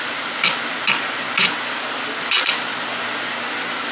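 Camera shutter clicking about six times at uneven intervals, including a quick double click a little past halfway, over a faint steady hiss.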